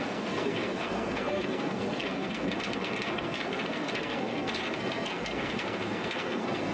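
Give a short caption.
Mine train running steadily through a rock tunnel: a continuous loud rumble and rattle of the cars on the track.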